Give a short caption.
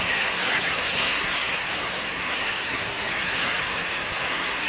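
Rushing river rapids splashing around a kayak, with wind buffeting the microphone.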